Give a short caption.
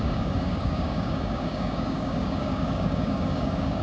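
Diesel engine of a JCB 3DX backhoe loader running steadily.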